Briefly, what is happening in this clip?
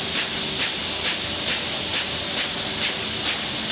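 MBO paper-folding machine running: a steady hiss over a fast, even mechanical clatter.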